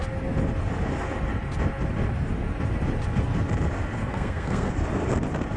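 Steady wind rumble on the microphone and tyre noise from a mountain bike rolling along at speed, with a few faint ticks.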